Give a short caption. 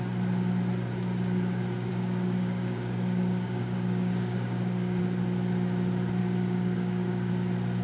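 Hamilton Beach countertop microwave oven running a heating cycle, giving a steady hum.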